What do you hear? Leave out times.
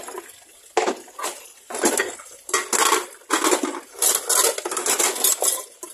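Dishes clattering and knocking as plastic cups and ceramic plates are picked up and shifted around in a pile in a concrete washing sink.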